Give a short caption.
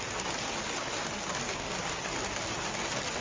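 Steady rain falling, a continuous hiss of drops, with a few low rumbles of thunder underneath.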